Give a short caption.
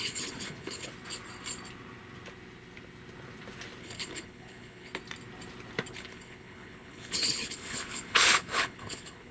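Handling noise of a VHS cassette and its case: scattered plastic clicks, rubbing and light rattling as they are turned over.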